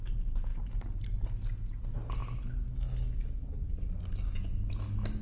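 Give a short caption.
Close-miked biting and chewing of crispy grilled quesobirria tacos.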